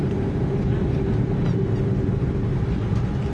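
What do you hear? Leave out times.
Steady drone inside an Airbus A320 cabin on the ground, its engines and air conditioning running.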